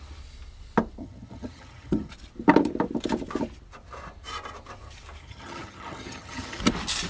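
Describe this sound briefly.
Hand-work on the wiring and fittings of an electric fuel pump under a truck frame: scattered clicks, taps and scraping of tools and wire.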